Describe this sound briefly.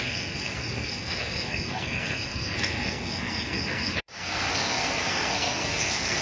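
Outdoor ambience of insects chirping over a steady hiss.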